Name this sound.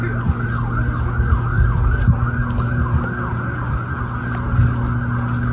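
siren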